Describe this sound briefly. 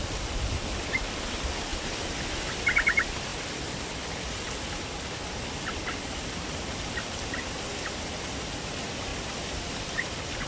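Caged trao trảo birds chirping: scattered short, high chirps, with two quick runs of rapid chirps, over a steady background hiss.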